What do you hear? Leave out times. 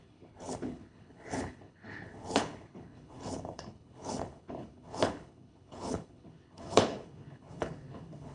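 Chef's knife slicing a carrot into rounds on a plastic cutting board.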